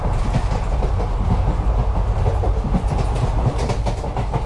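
Inside a moving ICF passenger coach: a steady running rumble from the wheels and bogies, with the wheels clacking over rail joints now and then.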